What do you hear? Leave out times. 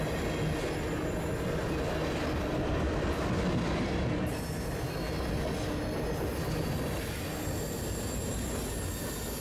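CN grain train's hopper cars rolling past, steel wheels squealing on the curving track over the rumble of the cars.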